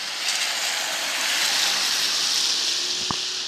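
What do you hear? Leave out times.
Passing traffic on a wet, slushy road.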